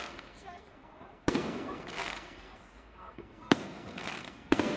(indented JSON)
{
  "title": "Ridgewood, Queens - 4th of Juy Celebration in Ridgewood, Queens",
  "date": "2017-07-04 21:00:00",
  "description": "This recording is a soundwalk around the Ridgewood, Queens neighbourhood during the celebration of the 4th of July 2017. Lots of families gathered in the streets having barbecues and throwing fireworks. In each corner of the neighboorhood hundreds of small fireworks were bursting just above our heads. Ridgewood sounded like a war zone if it were not for the laughing and enthusiasm of everyone celebrating.\nRecorded with Zoom H6\nCarlo Patrão",
  "latitude": "40.70",
  "longitude": "-73.91",
  "altitude": "27",
  "timezone": "America/New_York"
}